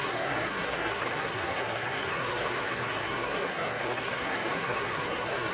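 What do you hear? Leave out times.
Tractor engine running steadily at idle.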